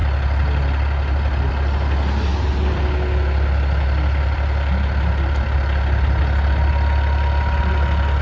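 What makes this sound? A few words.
semi truck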